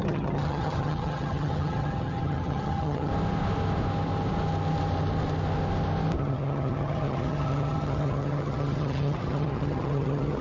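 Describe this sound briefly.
Hysucat boat's engines running at high speed: a steady drone over rushing wind and water.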